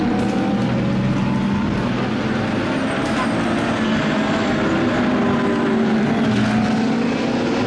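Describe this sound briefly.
Racing car engine running hard, its pitch repeatedly rising and falling as it revs up and backs off.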